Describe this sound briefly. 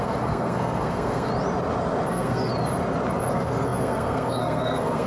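A G-scale model freight train rolling along outdoor track, a steady running noise with a faint constant tone. Birds give several short sliding chirps over it.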